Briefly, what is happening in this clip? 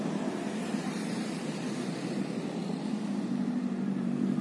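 Road traffic beside the bridge.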